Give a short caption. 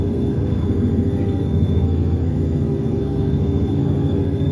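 Pikes Peak cog railway car running uphill, heard from inside the passenger car: a steady low rumble.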